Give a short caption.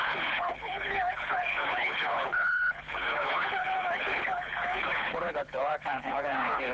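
Recorded police two-way radio traffic: voices over a narrow, crackly radio channel, garbled and hard to make out.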